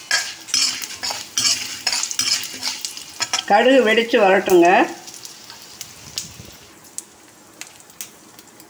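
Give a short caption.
Whole spices with dried red chillies frying in oil in a metal kadai: a faint, steady sizzle. A metal ladle stirs and scrapes through them.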